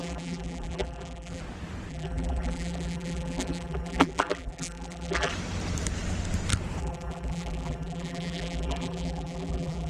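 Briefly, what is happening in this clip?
Wind rumbling on the microphone over sea washing against shoreline rocks, with a few sharp knocks and clicks scattered through.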